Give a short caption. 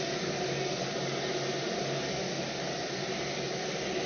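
Hose-type hair dryer running steadily: a continuous rush of blown air over a steady motor hum.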